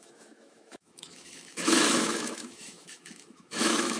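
Sewing machine stitching a seam in two short runs: the first starts about two seconds in, and the second follows after a brief pause.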